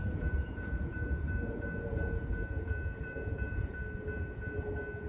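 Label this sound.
crossing bell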